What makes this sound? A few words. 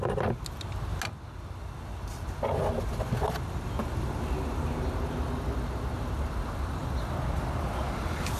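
ratchet wrench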